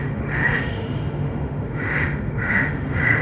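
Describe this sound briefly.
A crow cawing.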